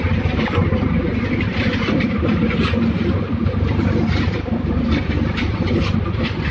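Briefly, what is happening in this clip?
Paver block making machine running steadily, a loud mechanical hum with frequent sharp knocks and clatter as concrete blocks and pallets are handled.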